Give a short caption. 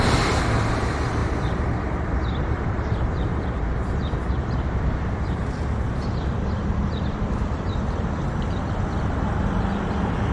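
Road traffic on a multi-lane street, a steady rush of cars and trucks that swells as vehicles pass, with small birds chirping over it.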